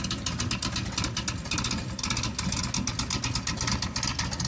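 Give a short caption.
1973 Corvette's 454 big-block V8 idling through chrome side pipes, a loud, steady exhaust rumble.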